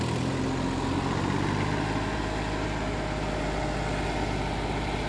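Massey Ferguson 35 tractor engine idling just after being started, settling into a steady idle within the first second.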